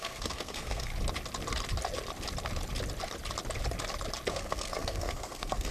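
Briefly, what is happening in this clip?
Hooves of a group of Icelandic horses clattering and splashing on a wet gravel track, a dense rapid patter, with wind buffeting the microphone in low gusts.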